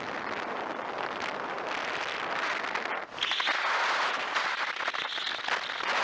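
Steady rushing road and wind noise of a car driving on pavement, heard from inside the car with wind on the microphone. It drops briefly about two and a half seconds in, then returns louder and hissier.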